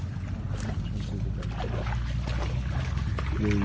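Water buffalo grazing and wading in a shallow pond: irregular crackling and splashing over a steady low rumble, with a short low pitched sound near the end.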